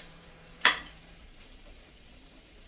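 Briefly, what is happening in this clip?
Steel spoon stirring a thick chicken curry in a metal pan, scraping and knocking against its sides in a handful of sharp clinks.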